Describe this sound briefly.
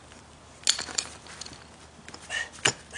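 Concrete pavers being pried loose and lifted out by hand: gritty scraping and clinking of paver on paver and on sand.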